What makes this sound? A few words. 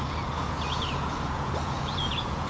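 birds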